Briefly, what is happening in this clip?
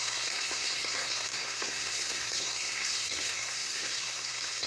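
Raw shrimp sizzling in hot oil in a nonstick pan.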